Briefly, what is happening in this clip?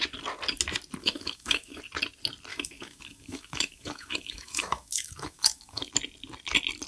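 Close-miked chewing of spicy braised abalone and rice, a dense run of wet, irregular mouth clicks and bites.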